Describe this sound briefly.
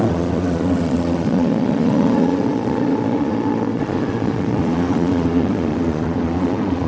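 Race car engines idling and running slowly on the track under a caution, a steady low drone with the odd short rise in pitch from a throttle blip.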